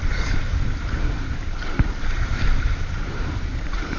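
Rowing shell under way, heard from the cox's seat: a steady wash of water along the hull with a low rumble of wind on the microphone, and a single sharp knock about two seconds in.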